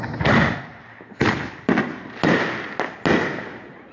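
Consumer fireworks shooting into the air: six sharp bangs at uneven intervals over about three seconds, each with a short fading echo, the first the loudest.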